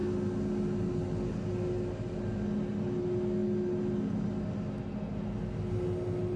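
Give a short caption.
Maokong Gondola cabin being carried through the station by its conveyor machinery, heard from inside the cabin.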